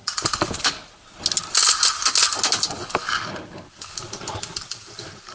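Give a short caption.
Paintball markers firing in rapid strings of sharp shots: a short burst.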